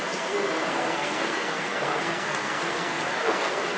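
Steady background hiss of an airport terminal, with faint indistinct voices murmuring in the distance.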